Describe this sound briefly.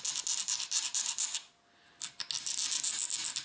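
Small file rasping back and forth on the plastic interior part of a model railway coach in rapid strokes, in several bouts with short pauses, smoothing a roughly broken-out edge straight.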